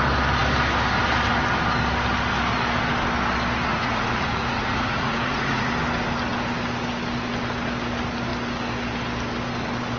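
Steady rain falling, an even hiss that slowly eases.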